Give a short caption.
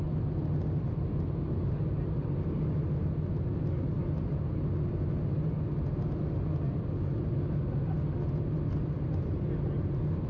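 Steady cabin noise inside an Airbus A320-214 in descent, heard at a window seat over the wing. Air rushes along the fuselage under a constant low hum from the CFM56 engines.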